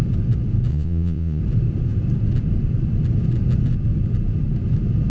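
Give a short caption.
Jet airliner cabin noise in flight: a steady low rumble of engines and airflow heard from inside the cabin, with a faint steady whine above it.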